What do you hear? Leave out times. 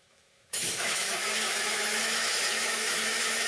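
Countertop blender running at a steady pitch, blending ice cubes, water and strawberries into a smoothie.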